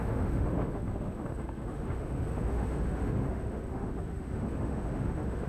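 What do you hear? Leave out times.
Wind buffeting the microphone over the engine and tyre noise of a safari 4x4 driving on a dirt track, rising and falling as it goes.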